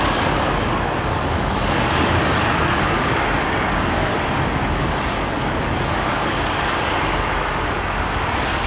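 Falling water of a staged indoor rainstorm: a loud, steady rushing of rain pouring onto the street.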